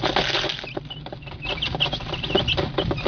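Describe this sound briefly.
Flock of young broiler chicks peeping busily while pecking grain from a plastic feeder tray, with many quick taps of beaks on the tray.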